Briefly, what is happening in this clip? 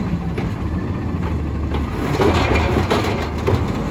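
Peterbilt automated side-loader garbage truck with a natural-gas engine, revving up and down again and again with a rising and falling whine as the hydraulic arm grabs, lifts and dumps the carts. Short clanks and air-brake hisses are mixed in.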